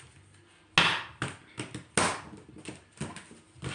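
A deck of tarot cards being shuffled and handled: a run of sharp taps and flicks, about six in a few seconds, starting after a quiet first second.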